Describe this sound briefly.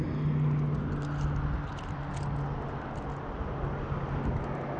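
Steady motor hum, holding one low pitch throughout, with a few light clicks over it.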